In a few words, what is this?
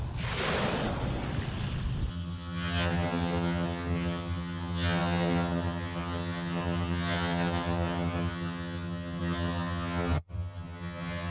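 waves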